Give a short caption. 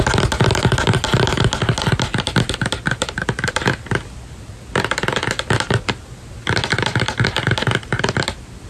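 Fingernails tapping rapidly on a plastic Garnier Fructis Style smoothing-milk bottle, in quiet runs of quick clicks broken by short pauses.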